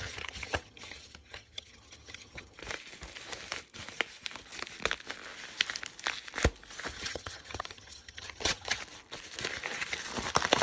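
Mail packaging being torn and crinkled open by hand: irregular crackling and ripping with scattered sharp clicks.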